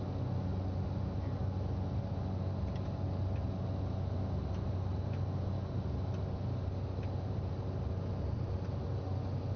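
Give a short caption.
Cessna Caravan amphibian's Pratt & Whitney PT6A turboprop and propeller running steadily at takeoff and climb power, heard from inside the cockpit: a loud, even low drone with a thin high whine above it.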